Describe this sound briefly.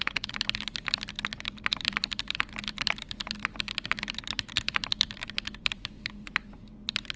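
Steady fast typing on a Midway60 mechanical keyboard with lubed and filmed AE Raed switches on an aluminium plate, under GMK Bloogaloo keycaps.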